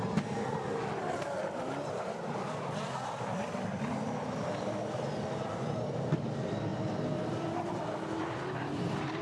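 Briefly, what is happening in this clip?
Several saloon race car engines racing on a dirt speedway oval, their pitch rising and falling as the cars lift and accelerate through the turns.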